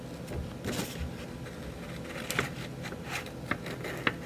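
Craft scissors cutting paper: about six faint, sharp snips at uneven intervals.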